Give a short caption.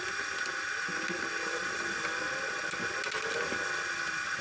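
Scattered sharp clicks and knocks of steel square tubing being handled, positioned and measured on a wooden workbench, over a steady background hum with faint wavering tones.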